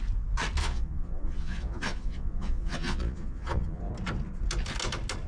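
Irregular clicks, knocks and rattles of hands handling brittle plastic grille parts and marker lights, over a low steady rumble.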